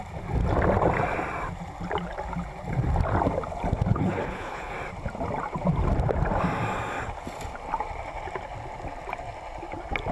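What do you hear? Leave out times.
Muffled underwater water noise: rushing and gurgling as the camera moves through the water, swelling and easing unevenly.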